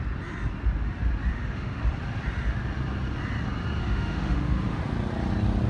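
Outdoor street ambience: a bird calls in short repeated calls about once a second over a low rumble. An engine hum builds near the end.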